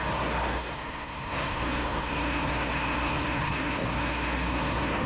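Large vertical band saw ripping a red-wood log: a steady, loud, hissing cutting noise over a constant machine hum. The noise fills out and grows slightly louder about one and a half seconds in.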